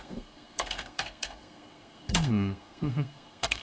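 Computer keyboard typing, a run of light key clicks, then two short vocal sounds in the second half and a few more sharp clicks near the end.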